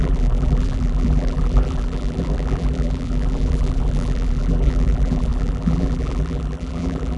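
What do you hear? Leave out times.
Electric airport train running along the line, heard inside the carriage: a steady deep rumble from the wheels and running gear, with a constant hum held underneath.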